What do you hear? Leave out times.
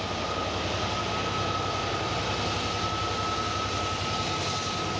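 Train worked by two GBRf Class 66 diesel locomotives passing close by. Their EMD two-stroke V12 engines rumble under a steady whine.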